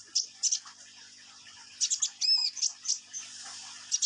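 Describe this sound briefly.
A caged kolibri ninja (van Hasselt's sunbird) singing. It gives bursts of rapid, very high-pitched chittering trills.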